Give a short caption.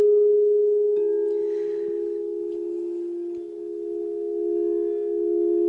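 Crystal singing bowls rung by mallets circling their rims: several long sustained tones overlap and swell slowly with a wavering beat.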